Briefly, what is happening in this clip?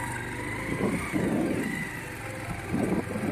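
Motorcycle engine running at low speed.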